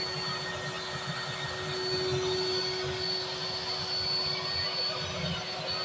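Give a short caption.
CNC router cutting sheet board, its router motor running at a constant steady whine over the rush of the dust-collection vacuum drawing through its hose.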